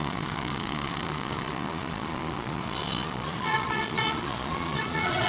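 Horn of an approaching train's locomotive, sounding several short blasts from about three seconds in, then a longer blast near the end.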